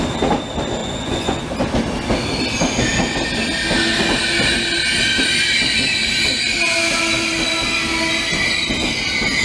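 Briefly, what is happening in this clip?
Trenitalia Intercity passenger coaches rolling past at platform speed, wheels clattering rhythmically over the rail joints.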